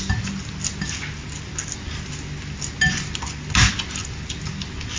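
Hands pressing and turning yeast dough in an oiled glass bowl: faint soft handling with a few light taps, and one sharp clink against the glass bowl a little under four seconds in.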